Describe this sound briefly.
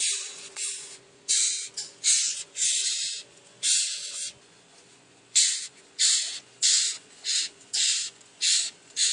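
Xylotrupes florensis rhinoceros beetle stridulating after being handled.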